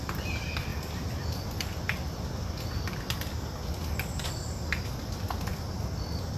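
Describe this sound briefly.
Wind in the forest trees as a steady rushing noise with a low rumble. Scattered light ticks of drops fall from the storm-wet leaves, and faint short high chirps come now and then.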